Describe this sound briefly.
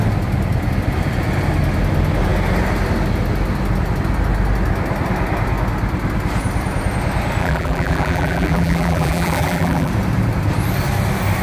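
Yamaha Soul GT 125 scooter's single-cylinder engine idling steadily, with its freshly fitted exhaust.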